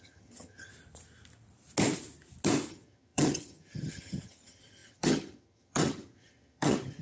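A Samsung Admire phone in a plastic bag being smashed against a concrete floor: about seven loud, sharp blows, several coming in quick succession, with a few lighter knocks between.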